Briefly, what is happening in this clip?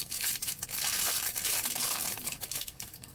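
Trading cards being handled and shuffled, with rustling and crinkling from card sleeves and wrapper and small clicks as cards are set down.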